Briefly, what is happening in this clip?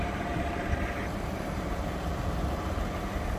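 Lexus LX470's 4.7-litre V8 idling with the air-conditioning compressor running while refrigerant is charged, the system now close to full.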